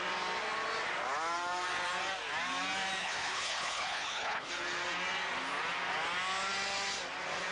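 Several 50cc two-stroke racing scooter and moped engines running hard on the circuit, their pitch sweeping up and down over and over as they ease off and accelerate through the corners, several engines overlapping.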